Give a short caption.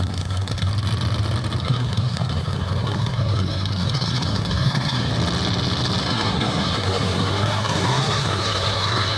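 Pro Stock 4x4 pulling truck's engine, in a square-body Chevrolet pickup, running hard under load as it pulls the sled.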